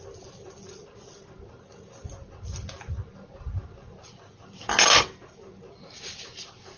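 Small scissors making a few soft snips through craft foam sheet, then one sharp, much louder clack about five seconds in.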